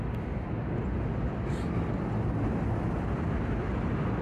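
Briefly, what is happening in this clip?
Steady low rumble of a distant electric commuter train approaching on the line, with outdoor urban background noise.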